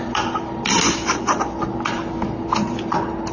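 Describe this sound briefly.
Irregular plastic clicks and short scrapes of a fat-freezing machine's handpiece cup and side clips being handled and pressed into place.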